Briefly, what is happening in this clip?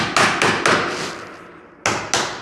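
Woodcarving chisel struck with a small hammer, cutting into a wooden moulding strip.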